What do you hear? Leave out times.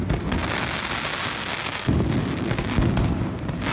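Aerial fireworks display.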